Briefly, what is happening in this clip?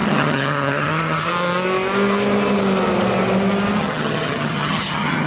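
Rallycross Volvo saloons racing past at full throttle. Several engine notes rise and fall together as the cars rev and shift gear.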